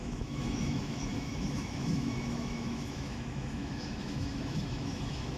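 Siemens Desiro HC electric multiple unit (class 462) coming slowly into a station platform: a steady low rumble of wheels and running gear, with a faint hum.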